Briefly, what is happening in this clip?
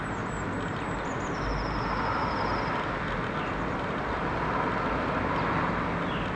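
Steady outdoor rumble of distant traffic.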